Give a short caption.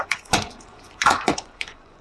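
Hard plastic cracking and snapping as it is crushed under a slowly rolling car tyre.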